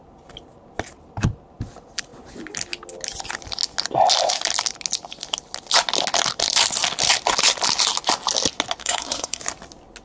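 Foil trading-card pack being torn open by hand, its wrapper crackling and crinkling in a dense run of sharp tears from about three and a half seconds in until shortly before the end. A few faint clicks of cards being handled come first.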